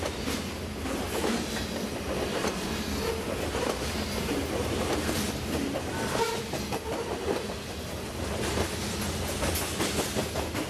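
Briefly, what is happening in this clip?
Covered hopper cars of a grain train rolling past at close range: a steady rumble of steel wheels on rail with repeated clicks as the wheels cross rail joints.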